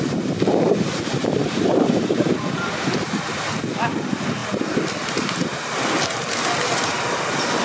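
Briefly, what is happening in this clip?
Outdoor city ambience: a steady rush of wind on the microphone mixed with traffic noise, with voices of passers-by now and then.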